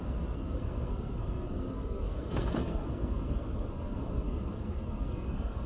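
Steady low rumble of city street noise, with one brief sharp clatter about two and a half seconds in.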